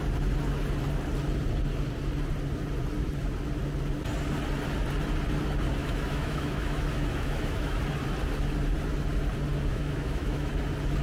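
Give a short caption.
Tour boat's engine running steadily with a low, even drone, under a constant wash of water and wind noise.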